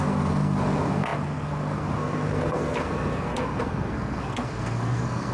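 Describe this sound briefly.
Plastic projector headlight housing being pushed into its mounting on a pickup's front end, giving a few sharp clicks and knocks, over a steady hum of engine and traffic noise.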